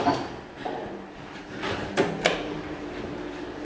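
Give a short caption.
Automatic sliding doors of a 1993 Sabiem traction elevator moving.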